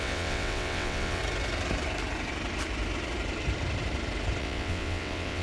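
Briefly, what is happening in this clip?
Kia Sportage SUV's engine idling steadily.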